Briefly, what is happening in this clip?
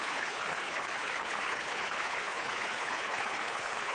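A large concert-hall audience applauding, a dense, even clapping that holds steady throughout.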